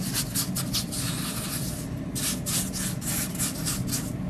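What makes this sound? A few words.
spoon in sand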